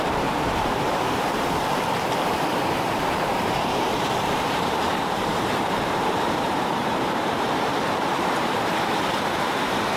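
Steady rush of surf washing up a sandy beach, an even noise with no breaks.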